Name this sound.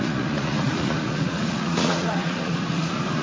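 kitchen handling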